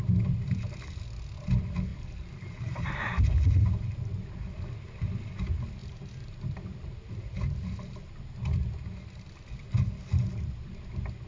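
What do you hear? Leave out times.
Low, uneven rumble of a sport-fishing boat at sea.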